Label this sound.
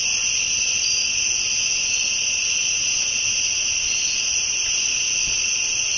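crickets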